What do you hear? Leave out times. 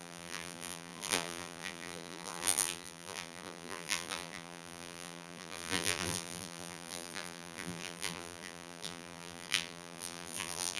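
Ragdoll kittens playing: irregular paw taps, thumps and brief scrabbling on cardboard scratchers and a laminate floor.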